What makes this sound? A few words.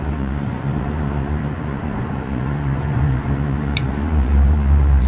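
rumble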